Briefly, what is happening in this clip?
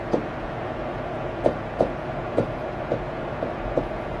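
Chalk tapping on a chalkboard while a word is written by hand: about nine sharp, irregular clicks as the chalk strikes the board, over a faint room hum.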